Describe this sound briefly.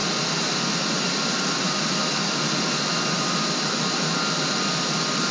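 Steady machine hum and hiss, with a faint high whine running through it and no distinct knocks or steps.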